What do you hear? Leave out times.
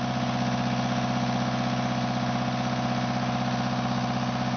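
Kubota V2203 four-cylinder diesel engine running at a steady idle on a test stand.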